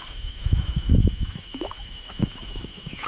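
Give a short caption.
Water splashing and sloshing as a hooked striped eel catfish thrashes and is scooped into a landing net at the side of an inflatable boat.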